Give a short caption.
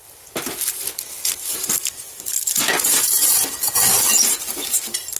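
A metal saucepan scraping and scooping hot embers out of a steel fire box.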